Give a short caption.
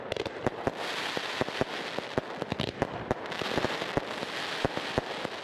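Zena fireworks in a grand-finale barrage.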